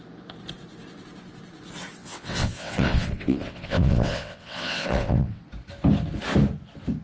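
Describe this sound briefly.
Laminate flooring planks being handled and fitted on a kitchen subfloor.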